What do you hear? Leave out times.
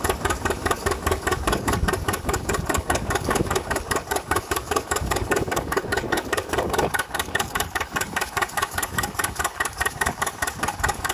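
John Deere A's two-cylinder engine running steadily with an even popping exhaust beat, under load from a belt-driven Baker fan.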